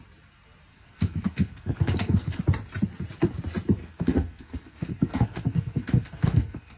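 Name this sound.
cat paws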